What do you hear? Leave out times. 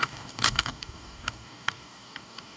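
Sharp clicks and taps of hard plastic parts and a screwdriver on the small screws of a GFCI plug housing, coming singly and in quick clusters.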